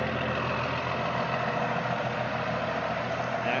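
Diesel truck engine idling steadily: the 1978 Chevy K60's 12-valve Cummins inline-six.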